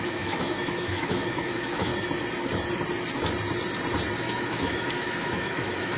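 Bevel gear generating machine cutting teeth in a steel bevel gear, running steadily with a low hum and a higher whine, irregular low knocks and cutting oil splashing over the cut. A short louder burst comes near the end.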